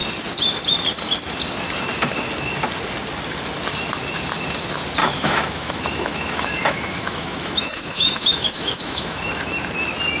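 Rabbits chewing and pulling at fresh leafy greens, a scatter of small crunches, clicks and leaf rustles. A songbird sings a short phrase of quickly repeated high notes twice, about half a second in and again near the end; these are the loudest sounds. A faint steady high whine runs underneath.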